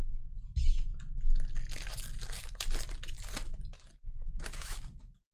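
Foil wrapper of a Panini Mosaic trading-card pack being torn open and crinkled by hand: scattered short crinkles, then a dense crackling from about one and a half seconds in that lasts around two and a half seconds, with another burst near the end.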